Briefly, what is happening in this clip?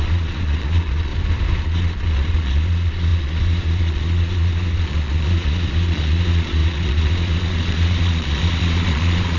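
Ducati Multistrada motorcycle riding along at a steady pace, its engine running under a constant rush of road and wind noise.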